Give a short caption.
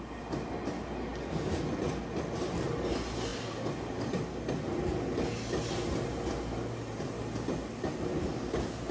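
An electric train passing slowly at close range, its wheels clacking irregularly over rail joints and points.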